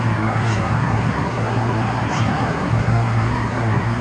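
An animal's short, high call that falls in pitch, heard twice about a second and a half apart, over a steady low hum and an even hiss.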